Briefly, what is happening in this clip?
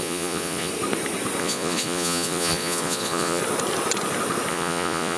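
Miniature live-steam tank locomotive hissing steam, with steam blowing from around its cylinders.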